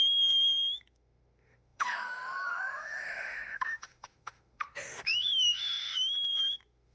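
Three loud, high-pitched shrieks: the first shrill and held steady for about a second, the second lower and wavering, the third shrill again and wavering, while a kitten grabs and bites at a bare arm.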